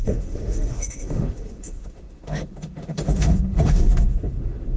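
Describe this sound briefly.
Keys jangling and irregular clicks and rattles as the ignition key and the wiper stalk on a Chevrolet S-10's steering column are worked.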